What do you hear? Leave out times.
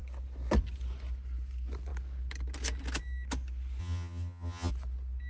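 Handling knocks and clicks, with keys clattering, in a 2016 Toyota RAV4's cabin.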